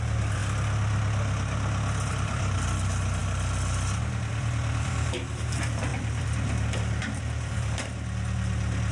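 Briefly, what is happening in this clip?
Diesel engine of a Case 580 Construction King backhoe loader running steadily under load. Over it come repeated sharp cracks and crunches of splintering wood as the bucket tears out and rakes through the garage's timber roof framing.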